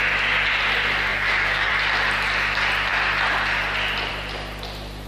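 A small crowd of spectators applauding. The clapping dies away about four seconds in.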